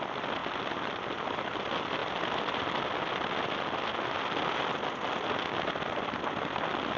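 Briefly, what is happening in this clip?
Go-kart engine running hard on a track, heard close from the driver's seat as a dense, raspy buzz.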